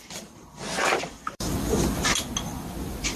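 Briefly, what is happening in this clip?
Irregular clicks, knocks and clinks of metal hand tools and small parts as a butane brush cutter's carburetor is taken apart.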